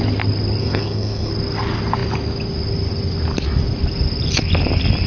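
Outdoor ambience dominated by a steady, high insect hum, with a few sharp clicks in the second half.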